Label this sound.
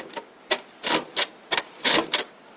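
stick scraping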